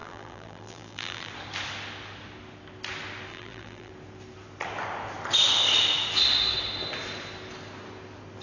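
Table tennis ball being struck and bouncing, a handful of sharp clicks off the paddles and table that echo in a large hall, with a brief high squeak about five and a half seconds in. A steady low hum lies underneath.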